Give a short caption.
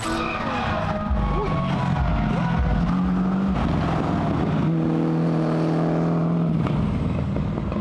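Engines of drifting vehicles revving hard, their pitch repeatedly climbing and dropping.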